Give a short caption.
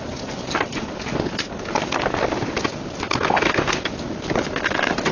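Handling noise from reassembling a desktop PC case: scattered light clicks and knocks of the sheet-metal case and cover being fitted, with crinkling from the hands in disposable gloves.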